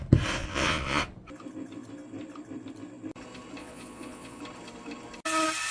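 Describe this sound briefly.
Leather being handled, rubbed and creased by hand.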